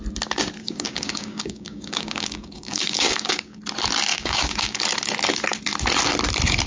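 Foil wrapper of a Pokémon TCG Cosmic Eclipse booster pack crinkling and tearing as it is worked open by hand. A few light clicks come first, then loud crackling bursts about two and a half seconds in and again near the end.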